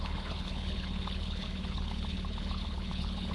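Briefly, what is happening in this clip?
Electric trolling motor running steadily with a low hum as it drives a canoe, with water gurgling and trickling along the bow.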